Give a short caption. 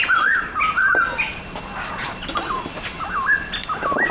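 Cleaver chopping green peppers on a wooden chopping block.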